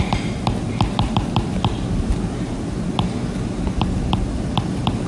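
Stylus tip tapping and clicking on an iPad's glass screen while handwriting Chinese characters: a series of short, sharp clicks in two runs, with a pause of about a second between them.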